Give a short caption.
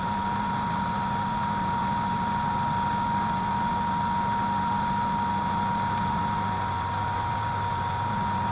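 Hafco AL336 metal lathe running with its chuck spinning.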